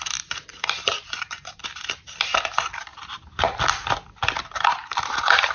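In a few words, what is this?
folded paper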